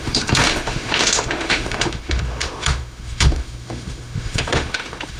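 Irregular light clicks and knocks of test leads being handled and their plugs pushed into a handheld oscilloscope and breakout box, with a few louder knocks among them.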